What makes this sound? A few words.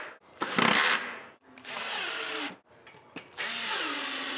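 power drill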